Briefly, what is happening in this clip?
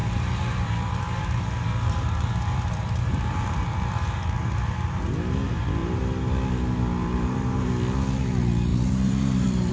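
Several ATV engines, among them a Can-Am Renegade, running hard as the quads churn through mud. There is a steady engine drone throughout.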